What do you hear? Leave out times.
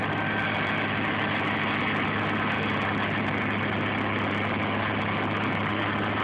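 Heavy tractor engine running steadily with a TOZAMET FG-650B soil stabilizer working behind it: a loud, constant engine note with a strong low hum and no change in speed.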